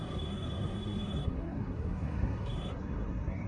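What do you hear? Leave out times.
Dense city traffic noise with car horns honking, some short and some held.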